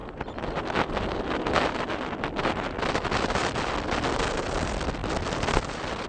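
Wind buffeting a bicycle-mounted camera's microphone while riding, a steady rushing roar with passing traffic beside the road. There is a short sharp knock near the end.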